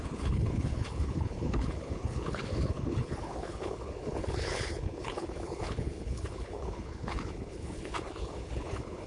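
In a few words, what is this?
wind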